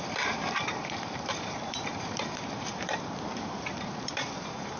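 Sausages and onions frying gently in a pan with a low, steady sizzle, over which about a dozen sharp, irregular clicks and taps sound.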